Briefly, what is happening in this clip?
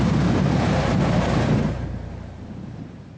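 Combine harvester working through dry standing corn: a steady engine drone under the rattle and rush of the header and threshing.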